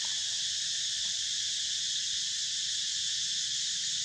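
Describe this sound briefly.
Steady, high-pitched drone of an insect chorus, unbroken throughout.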